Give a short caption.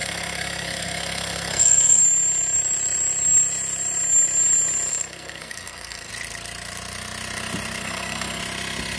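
Mamod SR1 toy live-steam roller's single oscillating-cylinder engine running steadily without moving, with a continuous hiss of steam.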